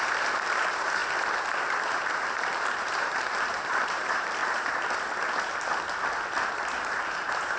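A large audience applauding steadily, a dense clatter of many hands clapping.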